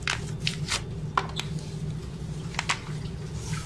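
A packet of whipped-cream powder being handled and opened: a scatter of short, sharp crinkles and rustles, then the powder shaken into a stainless steel bowl near the end. A steady low hum runs underneath.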